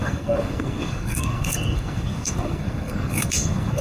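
A rabbit biting and chewing a crisp white radish: irregular, sharp crunches as its teeth snip through the raw root, the loudest about three and a half seconds in.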